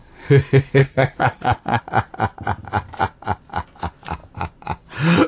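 A man laughing heartily: a long run of rapid 'ha-ha-ha' pulses, about five a second, fading gradually, then a sharp breath drawn in near the end.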